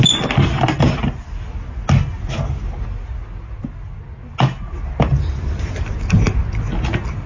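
Dark plastic cups knocking as they are set down and slid on a hard board: a scattering of sharp knocks, several close together in the first second, then a few more spaced out.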